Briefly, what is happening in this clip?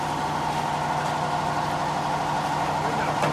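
Auto-feeding CNC wood lathe running in its automatic cycle: a steady machine hum.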